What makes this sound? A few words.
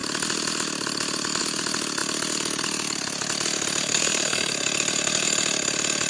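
chainsaw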